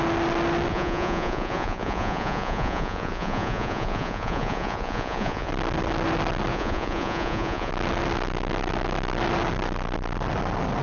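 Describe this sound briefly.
Porsche 911 GT3's flat-six engine running at high revs under load, heard loud from inside the cabin together with road and wind noise. The engine note holds steady for long stretches.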